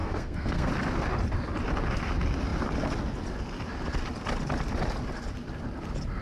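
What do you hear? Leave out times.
Mountain bike riding down a dirt trail: tyres rolling over packed and loose soil, with frequent knocks and rattles from the bike over bumps, and the noise rising and falling with speed.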